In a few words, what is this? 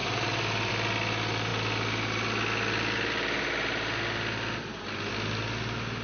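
tractor engine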